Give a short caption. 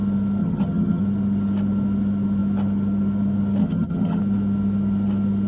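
A steady low electrical hum runs throughout.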